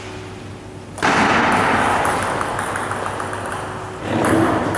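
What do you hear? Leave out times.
Table tennis ball ticking off bats and table in a reverberant hall.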